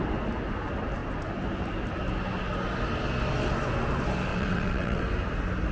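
Steady road traffic noise with a vehicle engine hum that grows a little stronger in the second half.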